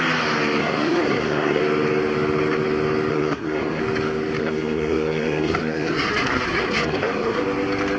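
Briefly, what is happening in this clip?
Vintage motorcycle engine running steadily.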